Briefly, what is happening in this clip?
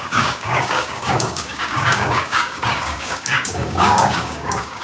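A Rottweiler puppy and a husky play-fighting.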